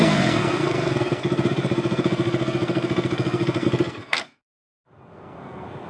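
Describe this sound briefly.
Motorcycle engine revved several times, its pitch sweeping up and down.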